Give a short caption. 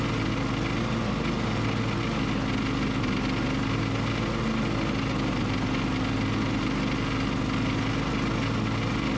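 Cub Cadet XT1 Enduro ST54 riding lawn mower's engine and cutting deck running steadily while it mows through tall grass and weeds.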